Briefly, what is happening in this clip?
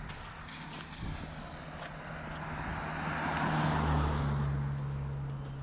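A motor vehicle passing by.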